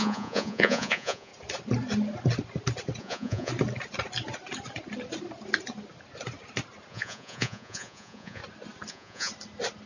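Close-miked chewing: crunching a bite of raw onion and chewing rice, heard as a dense run of irregular short crisp clicks and wet mouth sounds.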